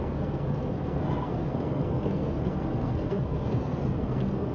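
Steady road and engine noise of a car driving along a highway, heard from inside the cabin: an even, low rumble with no change in pitch.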